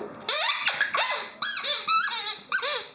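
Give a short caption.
German Shorthaired Pointer chomping on a JW Pet iSqueak squeaky ball. A few sharp clicks come first.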